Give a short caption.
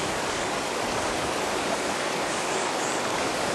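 River water rushing steadily over a shallow, broken stony run.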